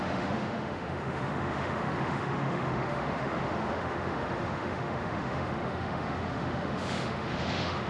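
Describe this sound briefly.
Heavy diesel semi-truck engines running as tractor-trailer car haulers drive past, a steady low drone.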